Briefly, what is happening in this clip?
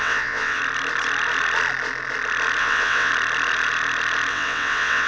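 Hyundai rally car's engine idling, heard from inside the stripped cabin, with a steady high hiss over it.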